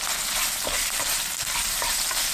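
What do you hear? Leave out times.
Shrimp heads and shells sizzling in hot oil in a nonstick pan as they are fried to draw their flavour into the oil, stirred with a wooden spoon, with scattered clicks and a few louder knocks of the utensil against the pan.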